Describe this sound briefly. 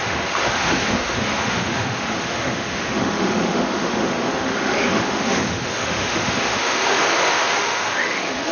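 Small waves breaking and washing up a sandy beach, with wind buffeting the microphone.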